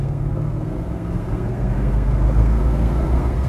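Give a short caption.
1966 Oldsmobile 442's 400 cubic inch V8 with dual exhaust pulling under acceleration, its note rising slowly.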